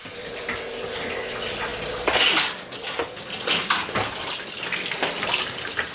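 Pressurised water running and splashing from a leak in newly plumbed PEX lines fed by a 12-volt SHURFLO diaphragm water pump, with the pump's steady hum during the first two seconds and a louder burst about two seconds in.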